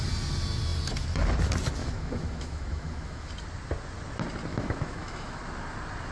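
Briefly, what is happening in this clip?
Fireworks going off.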